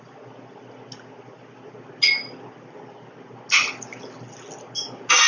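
Eating sounds from a noodle meal: a few short wet mouth and slurping sounds and chopstick clicks against a bowl and a pan, the loudest a brief wet sound near the end.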